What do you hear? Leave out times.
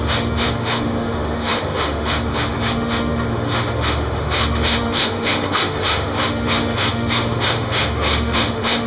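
Praying mantis chewing a moth close to the microphone.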